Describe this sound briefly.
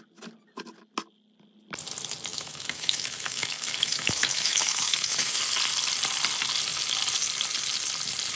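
A knife chopping eggplant on a plastic cutting board, in sharp, irregular cuts.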